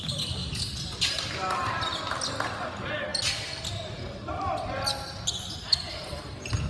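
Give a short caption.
Basketball game sounds in a gym: the ball bouncing on the hardwood and players' and spectators' voices echoing in the hall.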